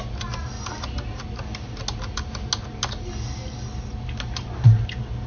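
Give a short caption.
Keys tapped on a Logitech computer keyboard as a short password is typed in.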